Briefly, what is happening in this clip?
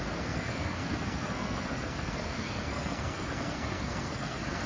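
Maggia river water rushing through a narrow rock gorge and pouring over small cascades: a steady, full rush of whitewater.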